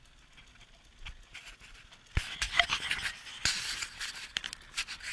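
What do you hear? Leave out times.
Irregular breathy noise close to the microphone, like heavy panting, in several swells, with short knocks from the camera being handled.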